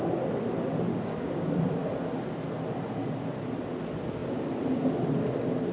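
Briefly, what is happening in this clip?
Strong, gusty wind buffeting the microphone: a low rushing rumble that swells and eases.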